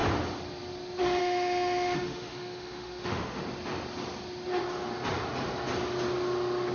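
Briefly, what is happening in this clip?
Cincinnati 230-ton CNC hydraulic press brake running, with a steady hydraulic hum. Several times it gets louder with a stretch of hissing and a higher whine as the ram cycles.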